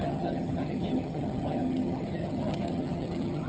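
A steady low rumble, with faint voices of people talking in the background.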